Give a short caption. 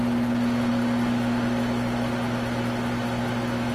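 Microwave oven running.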